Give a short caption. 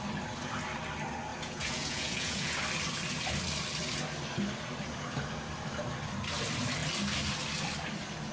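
Water running steadily into a bathtub while a dog is being rinsed.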